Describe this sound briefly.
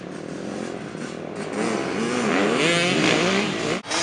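Dirt bike engines on a motocross track, revving up and down as the riders accelerate and back off through the corners, in several clips joined with abrupt cuts.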